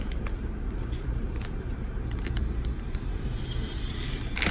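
Scattered light taps and clicks of fingers handling a plastic-wrapped cardboard box, over a steady low hum; near the end a loud rush of crinkling plastic wrap starts.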